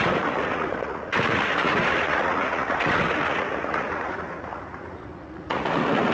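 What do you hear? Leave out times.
Gunfire in street combat: rapid shots and heavy reports that echo and die away.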